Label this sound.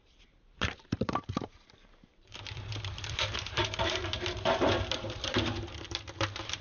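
wood fire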